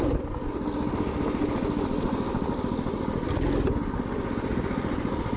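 Minibike's 212cc single-cylinder four-stroke engine running under throttle while being ridden over gravel. A couple of brief louder rushes of noise come about half a second and about three and a half seconds in.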